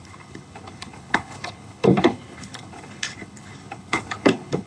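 Irregular plastic clicks and knocks as ignition coils are pulled out of the spark plug wells of a Honda CR-V's 2.4-litre engine and handled, with the loudest double knock about two seconds in and a quick cluster near the end.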